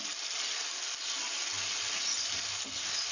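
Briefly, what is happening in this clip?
Sambal bajak (chili paste) frying and sizzling in oil in a small pan, stirred with a metal spoon.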